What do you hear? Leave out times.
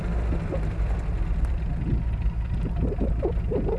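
UAZ-469 off-road vehicles' engines revving up and down, labouring in low gear as they push through deep mud ruts.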